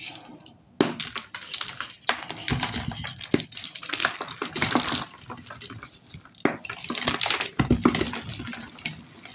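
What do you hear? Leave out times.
Blocks of dyed gym chalk squeezed and crushed by hand, crunching and crumbling into powder in an irregular run of crackles.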